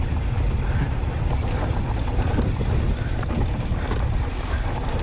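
Wind buffeting the camera microphone over the tyres of a Polygon Siskiu T8 mountain bike rolling down a dirt trail, with a few small knocks and rattles from the bike over bumps.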